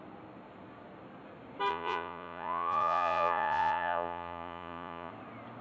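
A passing car's horn gives two quick honks, answered at once by several protesters whooping and cheering for about a second and a half, over steady street traffic.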